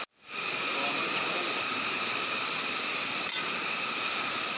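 Steady background hiss with a few thin, steady high tones, broken by a brief dropout just after the start. One sharp click a little after the middle is the loudest sound.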